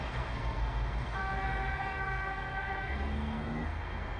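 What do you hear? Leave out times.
Road traffic heard from a moving bicycle, with a heavy low rumble of wind on the microphone.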